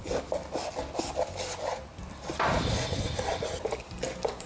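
Cleaver slicing through raw pork belly on a wooden cutting board: the blade scrapes through the meat with a few light knocks on the board. The cutting is louder from about halfway through.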